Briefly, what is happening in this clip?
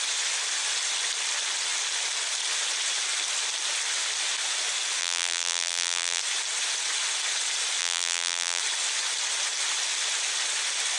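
Steady hiss of rain falling, heard from inside a car.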